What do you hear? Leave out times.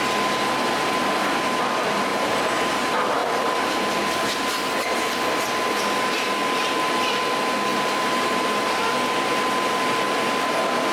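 Chairlift machinery running steadily.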